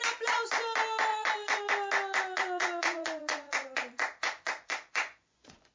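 Bare hands clapping quick applause, about five claps a second, dying away about five seconds in. Under the first four seconds a woman's voice holds one long call that slides down in pitch.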